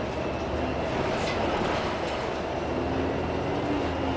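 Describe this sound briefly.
Cabin sound of an Orion VII Next Generation diesel-electric hybrid city bus under way: steady drive and road noise with a faint high whine that slowly rises and falls as the bus speeds up and slows. Occasional short rattles and knocks from the body and fittings over bumps.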